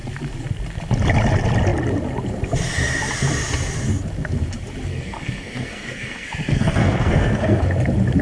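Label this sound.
scuba regulator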